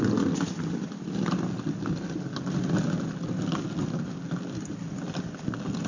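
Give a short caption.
Wheeled suitcase rolling over a concrete path, a steady rumble with small clattering clicks from the wheels.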